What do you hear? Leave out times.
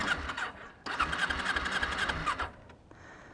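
Kawasaki Ninja 250R parallel-twin engine being cranked on its electric starter in two attempts.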